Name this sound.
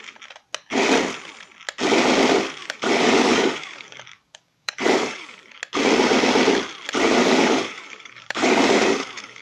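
toy motor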